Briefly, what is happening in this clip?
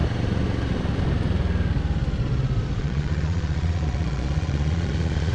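2017 Kawasaki Z650's parallel-twin engine through its stock exhaust, heard from on the bike while riding. The revs rise and fall repeatedly as it accelerates and shifts.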